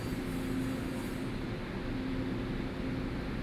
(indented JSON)
{
  "title": "Xizhi Station, New Taipei City, Taiwan - Railway platforms",
  "date": "2012-11-04 07:51:00",
  "latitude": "25.07",
  "longitude": "121.66",
  "altitude": "15",
  "timezone": "Asia/Taipei"
}